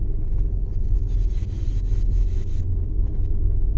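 A car's engine and road noise heard from inside the cabin: a steady low rumble.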